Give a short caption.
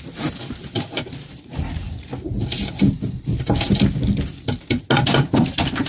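Handline hauled in hand over hand on a small boat: irregular rustling, scraping and knocking of the nylon line running through the hands.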